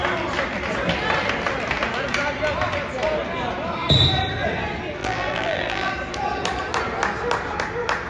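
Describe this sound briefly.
Voices calling out across a gym during a wrestling bout.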